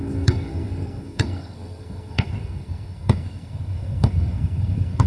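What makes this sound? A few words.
basketball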